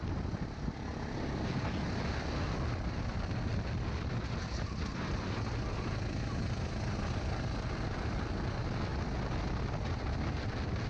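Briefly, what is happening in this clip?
Sodi race kart's engine running hard at racing speed, heard from onboard with heavy wind rush on the microphone, loud and continuous.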